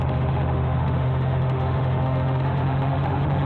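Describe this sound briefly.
Motor scooter engine running steadily under way, with a steady rush of wind and road noise.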